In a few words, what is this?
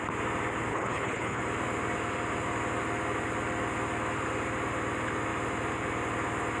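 machinery hum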